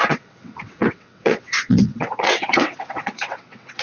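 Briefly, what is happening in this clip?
A cardboard trading-card hobby box being slit open with a box cutter and handled: a string of short scrapes, clicks and rustles of cardboard and wrapper, busiest in a few brief clusters.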